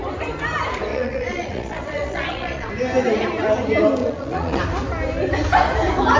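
Many voices chattering and calling out over one another in a large hall, getting louder toward the end, where one voice rises in a loud drawn-out call.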